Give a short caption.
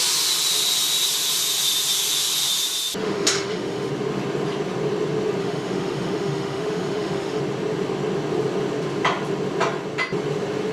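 Angle grinder with a flap disc grinding steel: a steady high whine over a hiss of grinding, dipping briefly several times as the disc is pressed to the work.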